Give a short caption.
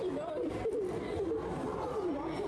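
Loud chatter of several young voices talking over each other, with raised, calling voices among them.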